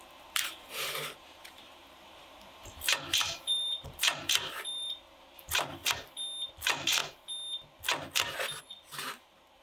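A battery spot welder welding nickel connecting strips onto the tops of NiCd/NiMH cells gives a series of sharp snaps, mostly in quick pairs, about a dozen in all. Short high beeps fall between some of the welds.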